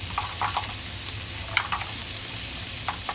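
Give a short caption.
Minced pork and diced carrot sizzling in a hot nonstick wok, being stirred with wooden chopsticks.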